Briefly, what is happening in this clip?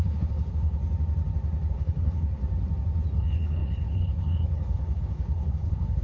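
ATV running, heard as a steady low rumble.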